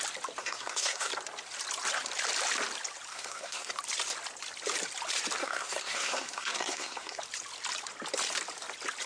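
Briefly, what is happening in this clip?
Water sloshing and splashing against a kayak's hull, with a hooked sea bass thrashing at the surface beside it in irregular splashes.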